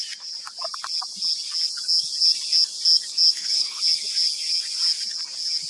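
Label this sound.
insect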